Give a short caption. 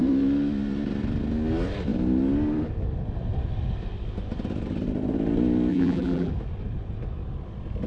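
Motocross bike engine revving hard as it is ridden round a dirt track, its pitch climbing in repeated surges and dropping at each gear change or throttle lift.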